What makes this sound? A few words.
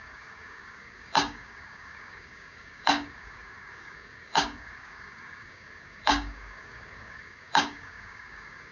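metronome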